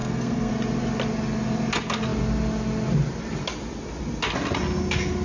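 Steady hum of factory machinery, with several sharp clacks of hard white plastic switch-plate frames knocking together as they are handled and put into a cardboard box.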